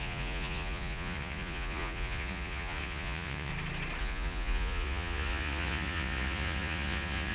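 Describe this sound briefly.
Concrete mixer truck's diesel engine running with the drum turning while it discharges concrete down the chute.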